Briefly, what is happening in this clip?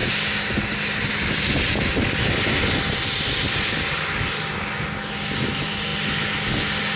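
A steady mechanical hum with a hiss over it, from equipment running while the jet engines have not yet started, with wind gusting on the microphone now and then.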